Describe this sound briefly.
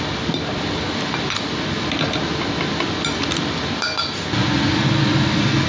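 Kitchen clatter of dishes, pots and metal utensils clinking and knocking.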